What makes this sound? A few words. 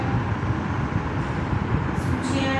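woman's voice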